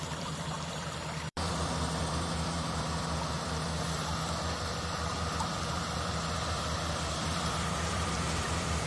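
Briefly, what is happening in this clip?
Daedong DSC62 rice combine harvester running as it cuts and threshes standing rice: a steady low engine drone under a dense mechanical hiss.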